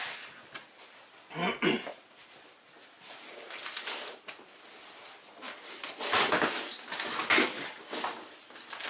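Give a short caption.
Handling noise as a man sits down on a bed and shifts a packed rucksack beside him: irregular rustling of fabric and bedding with knocks.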